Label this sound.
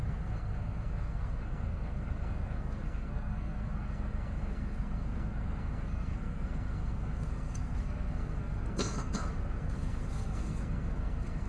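bus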